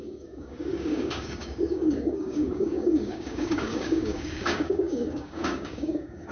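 Domestic pigeons cooing steadily, with a few clicks in the second half.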